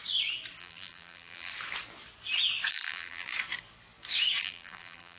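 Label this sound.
bird, potato fork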